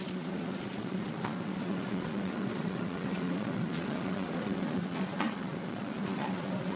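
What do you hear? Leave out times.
Restaurant kitchen noise: a steady hum with a few short clinks of utensils and dishes.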